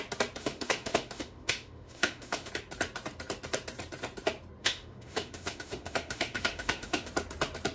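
Deck of tarot cards being shuffled hand to hand, the cards clicking and slapping together in a quick, uneven run of several clicks a second.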